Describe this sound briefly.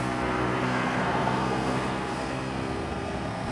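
A fire engine's engine runs as the truck pulls away.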